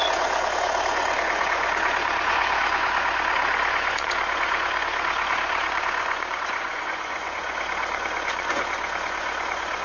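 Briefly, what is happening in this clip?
MTZ-80 tractor's four-cylinder diesel engine idling steadily, running again after a rebuild of its injection pump.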